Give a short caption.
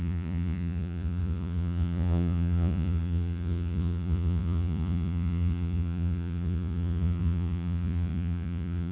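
Freight train of silo tank wagons rolling past close by: a steady rumble of wheels on rail.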